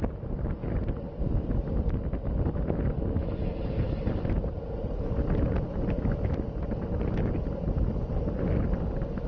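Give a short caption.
Wind rushing over the microphone of a handlebar-mounted camera on a road bike at racing speed, over a steady low rumble of tyres on asphalt.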